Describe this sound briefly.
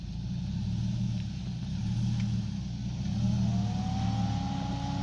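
Jeep Wrangler engine running low and slow as it crawls over rocks, a steady rumble with an uneven pulse.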